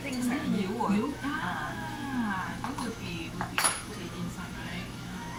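Small ceramic condiment dishes and a spoon clinking: one sharp clink at the very start and another, ringing briefly, about three and a half seconds in, with quiet talk in between.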